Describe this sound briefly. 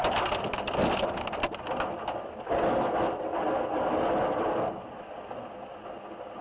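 Vehicle collision close by, heard through a dashcam's in-car microphone.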